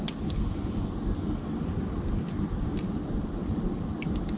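An insect chirping steadily outdoors, a high pulsed note repeating about four times a second. About a third of a second in there is one sharp click, with a few lighter clicks later, from the steel blades of a feeler gauge set being handled.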